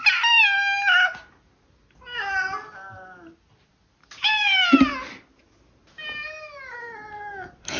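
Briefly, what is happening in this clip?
Two domestic cats meowing back and forth in turn, about fifteen meows with short gaps between them, many of them long calls falling in pitch.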